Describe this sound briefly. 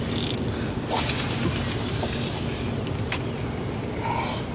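Baitcasting fishing reel in use: a few light clicks.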